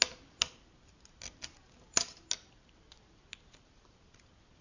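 Irregular sharp clicks and taps of a utility knife and a duct-taped plastic switch plate against a stone countertop, as duct tape on the plate is trimmed and the knife is put down. The loudest tap comes about two seconds in, then only faint ticks.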